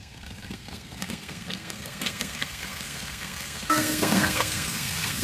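Chopped bell peppers and onions frying in hot oil in a large pan, stirred with a ladle. Soft sizzling with scattered small clicks at first, then the sizzling gets suddenly louder about three and a half seconds in.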